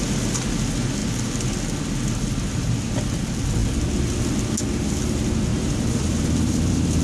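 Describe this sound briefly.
Car engine and tyre noise heard from inside the cabin as the car pulls away from a stop.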